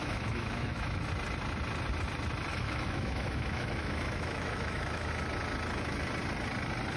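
Toyota Hiace van's engine idling steadily, heard close at the front of the van.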